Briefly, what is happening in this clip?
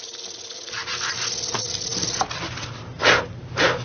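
Sandpaper rubbed by hand over dried filler on a foam board: a steady fine rasping hiss.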